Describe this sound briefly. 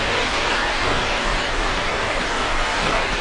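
Steady rushing noise of wind blowing across the microphone, mixed with surf washing onto the beach.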